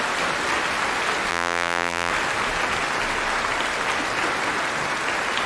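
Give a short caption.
Audience applauding.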